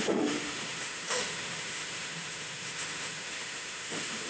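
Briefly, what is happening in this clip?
Ginger scraped on a small metal hand grater over a kadai of soya chunks and potatoes frying in oil, which sizzle steadily underneath. The grating comes as scattered scrapes.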